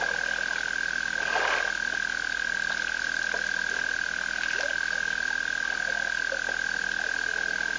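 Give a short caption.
Frog chorus at a waterhole.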